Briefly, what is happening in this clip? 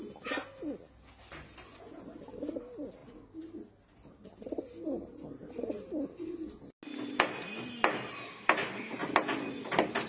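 Domestic pigeons cooing over and over, in low rolling phrases one after another.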